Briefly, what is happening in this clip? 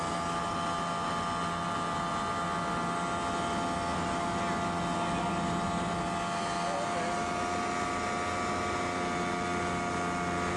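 Light aircraft's engine and propeller droning steadily, heard from inside the cabin in flight.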